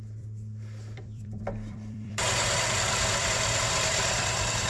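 Benchtop drill press motor running with a steady hum. About halfway through, its new tapered plug cutter bites into a wooden board to cut a bung, adding a loud, even cutting noise over the motor.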